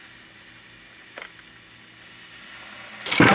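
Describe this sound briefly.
A low steady hum.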